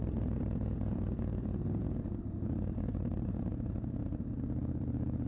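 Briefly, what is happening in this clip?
Triumph Scrambler 1200 XC's 1200 cc parallel-twin engine running loud and steady at city riding speeds, heard from the rider's seat. The engine note rises and falls with the throttle, with a few brief dips along the way.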